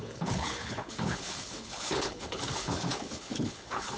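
A person drinking from a plastic cup in a series of irregular gulps, mixed with rustling as she moves on the bed.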